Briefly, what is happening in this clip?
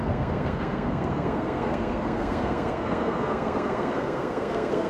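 Budd-built R32 subway train pulling into an underground station: a steady rumble of wheels on rail that eases as it slows.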